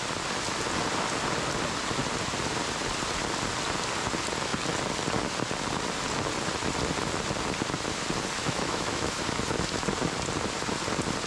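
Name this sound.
rain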